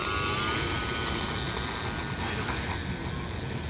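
Radio-controlled model autogyro's motor running at high speed, a steady high whine that rises slightly in pitch at first and then grows gradually fainter.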